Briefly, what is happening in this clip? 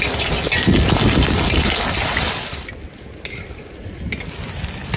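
Diced raw lamb offal sizzling as it is tipped into a hot steel pan over a campfire, with a wooden spatula clicking and scraping against the pan as the pieces are stirred.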